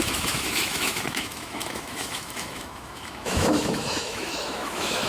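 Footsteps and running pigs rustling through dry fallen leaves, with a short grunt about three and a half seconds in.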